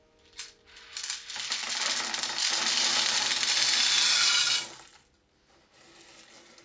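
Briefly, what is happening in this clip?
Pie weights poured from a plate into a pastry-lined pie tin.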